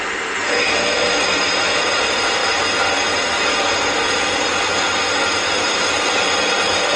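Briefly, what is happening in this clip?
Epple BS 125 GS metal band saw running and cutting through metal.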